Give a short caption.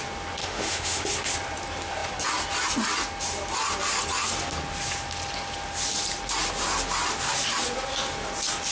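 Graphite pencil scratching across drawing paper: short strokes coming in irregular bursts with pauses between, as guide lines are sketched.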